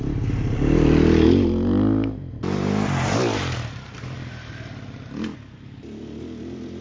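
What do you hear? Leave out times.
300 cc enduro dirt bikes ridden along a rocky single-track, the engines revving up and down several times as the bikes come by, with clatter and scraping from tyres over rocks and dirt.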